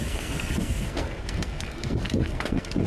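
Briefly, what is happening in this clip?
Mountain bike riding fast down a dirt singletrack: continuous tyre noise and wind rumble on the microphone. Several louder bursts of rattling and clatter come as the bike goes over rough ground.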